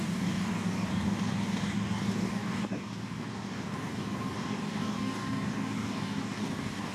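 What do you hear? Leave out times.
Union Pacific diesel locomotives pulling a loaded rock train away under power.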